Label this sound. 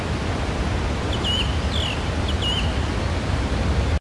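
bird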